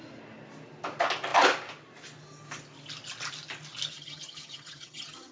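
Wire whisk beating a thin batter in a stainless steel bowl: liquid sloshing and swishing, loudest about a second in, then quicker, lighter strokes.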